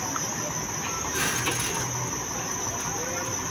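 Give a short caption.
Crickets chirping at night in one steady, unbroken high trill.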